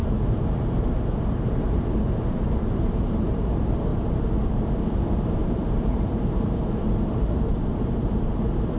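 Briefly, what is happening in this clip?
Car driving at steady expressway speed through a road tunnel, heard from inside the cabin: a constant low rumble of tyres and engine that does not change.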